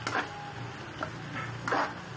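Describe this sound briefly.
Onions frying in ghee in a steel pot, stirred with a spatula: irregular scrapes and knocks against the pot, about a dozen of them, over a steady frying sizzle.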